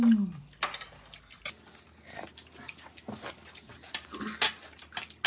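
Spoons and chopsticks clicking and tapping against bowls during a meal, in scattered short strokes. At the start there is a brief voiced sound, about half a second long, that rises and then falls in pitch.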